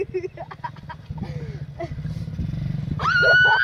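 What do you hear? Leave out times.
A small pit bike engine runs at low speed as it is ridden.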